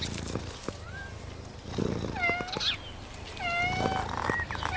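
Domestic cat meowing twice, two drawn-out calls about a second apart, with short soft clicks in between.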